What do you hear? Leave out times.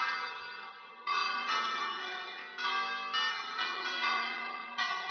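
Church bells ringing in a belfry.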